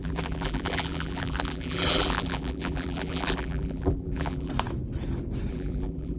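Jewelry packaging crinkling and rustling as pieces are unwrapped and handled. The longest rustle comes about one and a half seconds in, followed by a few light clicks.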